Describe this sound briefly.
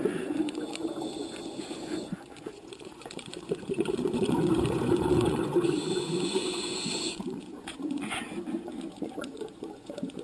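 A scuba diver's regulator exhaust bubbles, heard underwater.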